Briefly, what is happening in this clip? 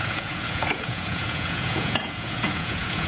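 Chopped onions and tomatoes sizzling steadily in a little oil in an enamelled cast-iron pot as they sauté, with a few faint clicks.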